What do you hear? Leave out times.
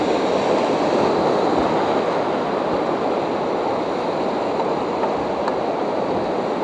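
Whitewater rapids rushing steadily around an inflatable raft, a dense, even roar of churning water close to the microphone.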